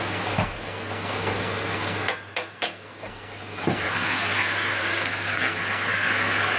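Numatic Henry HVT160 (Henry Turbo) cylinder vacuum cleaner running, a steady motor hum under the rush of air through the hose. About two seconds in there are a few sharp knocks and the airflow briefly drops, then the air rush comes back louder and brighter.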